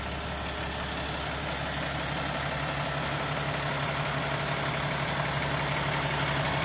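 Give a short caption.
Cummins ISX inline-six diesel engine in a Peterbilt 579 tractor idling steadily, just after a clean start.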